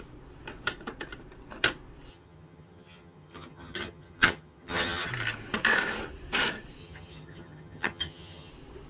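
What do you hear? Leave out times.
Thin laser-cut wooden model-kit parts being handled and pressed into their slots: scattered sharp clicks and light taps, with a few short stretches of rubbing and scraping of wood on wood.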